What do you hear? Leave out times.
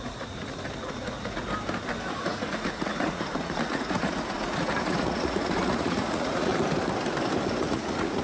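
Gauge 3 model train running on garden track, its wheels clattering rapidly over the rail joints.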